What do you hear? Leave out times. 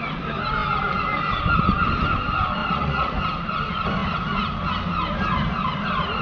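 Many birds calling at once, a dense unbroken chatter of short chirps, over a low outdoor rumble.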